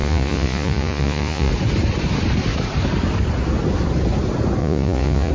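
Wind blowing on the microphone over surf breaking on a beach, a steady noise heaviest at the low end.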